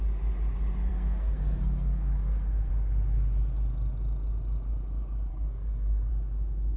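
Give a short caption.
Motorcycle engine idling steadily with an even fast pulse.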